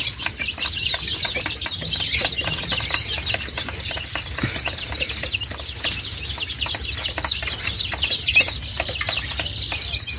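A flock of young chicks peeping continuously: many short, high-pitched cheeps overlapping one another.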